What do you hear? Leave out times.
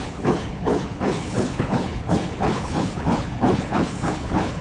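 Exhaust beats of an ex-GWR 0-6-0 pannier tank steam locomotive starting a train away, heard from a carriage window.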